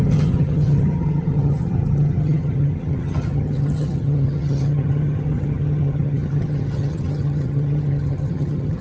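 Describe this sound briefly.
Cummins ISL9 diesel engine of a 2011 Orion VII 3G transit bus.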